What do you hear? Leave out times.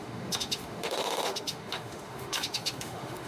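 Wooden mallet striking a wood chisel to cut wood away from a timber sill.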